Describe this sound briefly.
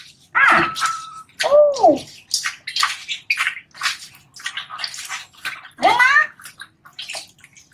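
Water splashing and dripping as hands wash in a stainless steel bowl next to a water-filled basin. A few short, high squeaks cut through it, one falling in pitch.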